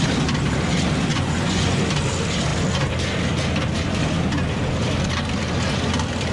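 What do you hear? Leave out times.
New Holland small square baler running while it picks up and bales a windrow of hay.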